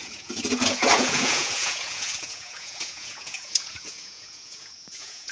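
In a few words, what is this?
water splashing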